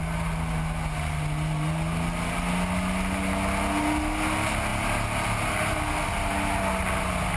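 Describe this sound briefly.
Air-cooled flat-six engine of a 1985 Porsche 911, heard from inside the car.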